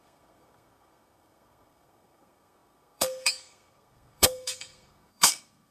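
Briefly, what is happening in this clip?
FX T12 .22 pre-charged pneumatic air rifle firing at about 24 foot-pounds.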